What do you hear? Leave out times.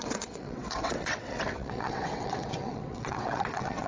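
Cardboard box and plastic packaging being handled: scraping and crinkling with many sharp clicks, as a mini RC helicopter is worked out of its plastic tray.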